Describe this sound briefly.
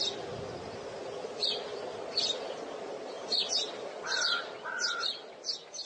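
Birds chirping faintly: short high chirps at irregular intervals.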